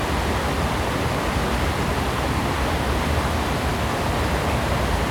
桃米溪, 桃米里 Nantou County - Weir
Weir, Flow sound
Zoom H2n MS+XY